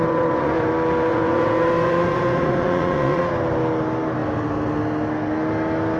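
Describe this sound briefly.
Arctic Cat snowmobile's two-stroke engine running hard at speed.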